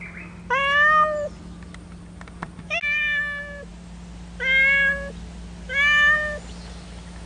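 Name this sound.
cat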